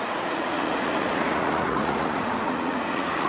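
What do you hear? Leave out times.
Road traffic noise.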